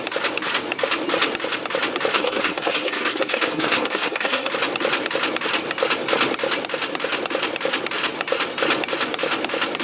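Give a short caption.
Duplo business card module running steadily, with rapid mechanical clicking throughout as it cuts sheets and drops finished business cards onto the stacks in its output trays.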